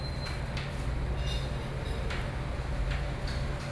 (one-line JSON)
{"title": "Dacheng Road - In the restaurant", "date": "2013-08-14 15:16:00", "description": "in the Hot Pot, Traffic Noise, Sony PCM D50 + Soundman OKM II", "latitude": "24.91", "longitude": "121.15", "altitude": "165", "timezone": "Asia/Taipei"}